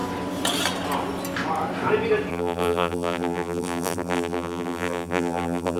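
A fork and spoon clinking and scraping on a metal thali plate as food is mixed, with a few sharp clicks scattered through. Background voices murmur over a steady low hum.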